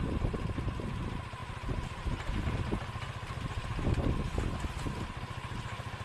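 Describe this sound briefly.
Motorcycle engine of a sidecar tricycle running as it rides along.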